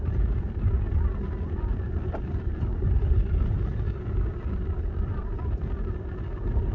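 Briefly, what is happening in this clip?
A car driving along a road: a steady low engine and road rumble heard from inside the cabin.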